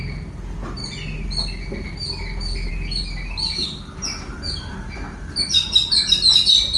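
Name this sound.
animal calls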